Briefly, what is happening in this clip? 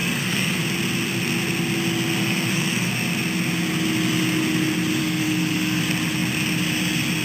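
Steady low rumble and hiss of road traffic on wet pavement.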